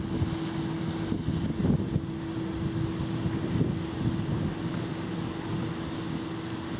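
Pilot boat's engine running with a steady drone as the boat pulls away, under gusty wind buffeting the microphone.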